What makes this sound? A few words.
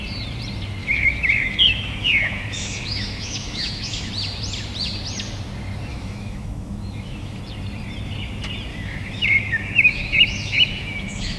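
bird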